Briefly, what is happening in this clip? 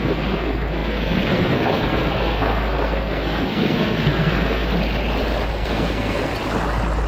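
Wind buffeting the microphone over the steady rush of water along the bow of a Pearson Vanguard 32 sailboat underway.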